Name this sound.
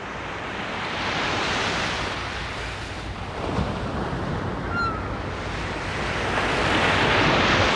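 ocean waves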